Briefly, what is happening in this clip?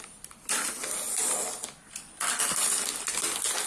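Thin plastic courier mailer being torn open and handled: irregular crinkling and rustling of plastic with scattered sharp crackles. It comes in louder stretches as the packaging is pulled apart.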